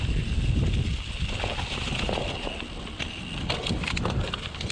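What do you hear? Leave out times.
YT mountain bike descending a dirt and forest trail at speed, heard from the handlebars: wind on the microphone and tyre rumble over the ground, with frequent knocks and rattles from the bike over bumps.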